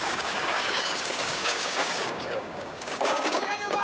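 Movie soundtrack of a crashed race car on fire: a steady, dense crackling and clattering of the burning wreck, with voices shouting near the end.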